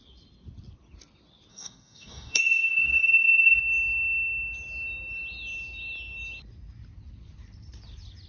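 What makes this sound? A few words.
aluminium foil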